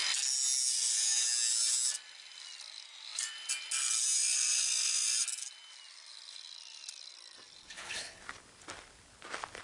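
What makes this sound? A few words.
angle grinder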